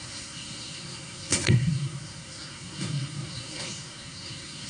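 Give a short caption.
Arrows from a traditional bow striking a foam block archery target.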